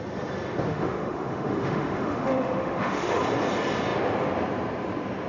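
Sawmill machinery and chain conveyors carrying lumber: steady mechanical noise with a few knocks.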